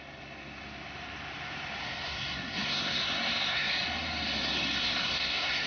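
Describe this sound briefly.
Diesel train running by.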